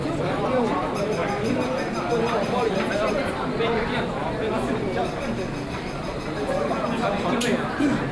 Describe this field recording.
From the subway underground passage into, After many underground shopping street, Enter the subway station, The crowd, Binaural recording, Zoom H6+ Soundman OKM II